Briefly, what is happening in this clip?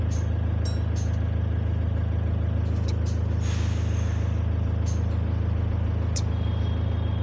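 A single-deck bus's diesel engine running steadily, heard from inside the passenger saloon.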